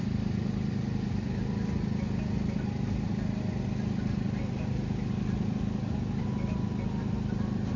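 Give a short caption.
Komatsu PC210 long-reach excavator's diesel engine running steadily with a deep, even hum while its long arm works.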